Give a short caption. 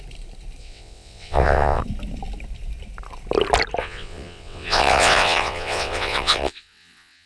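Underwater sound picked up by a camera in its waterproof housing: a steady, muffled low rumble of water with scattered clicks and ticks.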